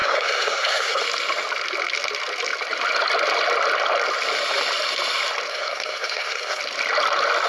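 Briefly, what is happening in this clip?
Scuba diver's regulator breathing heard underwater.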